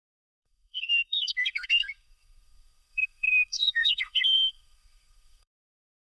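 Bird chirping: two short phrases, each a few whistled notes followed by a quick run of chirps, about two seconds apart.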